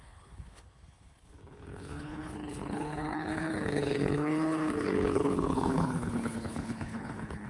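Two snowmobiles approaching at speed, their engines growing louder from about one and a half seconds in, the pitch wavering as the throttle varies, then easing off and dropping in pitch as the sleds slow to a stop.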